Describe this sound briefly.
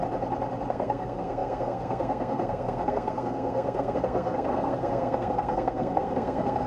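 Drill press running a carbide drill bit that grinds steadily into a hardened high-speed-steel drill bit.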